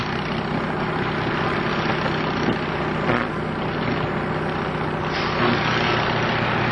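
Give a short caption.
High-voltage power line arcing through a crane that is touching it.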